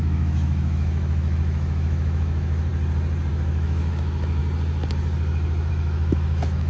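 A steady low droning hum, with a few faint clicks near the end.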